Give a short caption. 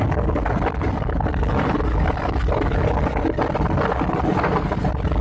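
Loud, steady road and wind noise from inside a moving car, with the rush of air past the side window over the hum of engine and tyres.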